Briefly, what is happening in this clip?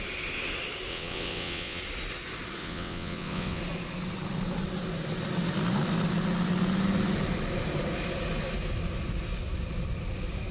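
Model jet turbine of a large radio-control L-39 running at taxi power, its high whine wavering up and down in pitch, mixed with the propeller engine of a radio-control F4U Corsair taxiing.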